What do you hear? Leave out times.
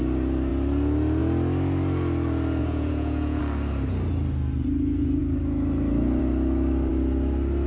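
Off-road vehicle engine running under a rider, its pitch dipping and climbing again many times as the throttle is eased and opened.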